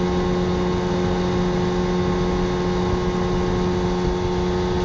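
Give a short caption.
Mercury 30 hp two-stroke outboard motor running steadily at speed, its pitch holding even, over the rush of water from the boat's wake.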